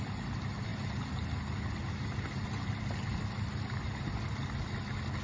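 Small outdoor rock waterfall spilling into a landscaped pond: a steady rush of falling water over a continuous low rumble and hum.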